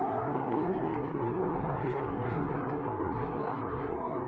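Loud, steady jet engine noise from a twin-engine jet fighter manoeuvring overhead during an aerobatic display.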